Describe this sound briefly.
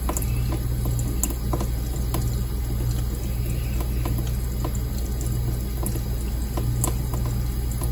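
Thin stream of tap water running steadily into a kitchen sink, faint, over a low hum.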